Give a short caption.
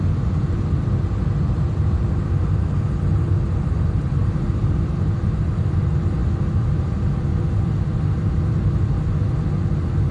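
Steady roar of a jet airliner in flight, heard inside the cabin beside the wing, deep and rumbling with an engine hum on top.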